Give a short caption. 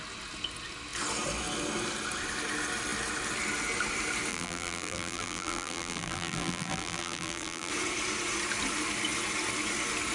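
Toilet tank refilling through a new Korky anti-siphon fill valve after a flush: a steady hiss of water running into the tank, with a faint steady hum.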